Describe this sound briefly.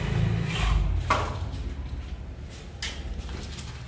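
A steady low rumble with a few sharp clicks spread through it: small plastic breaker-box parts being handled and snapped.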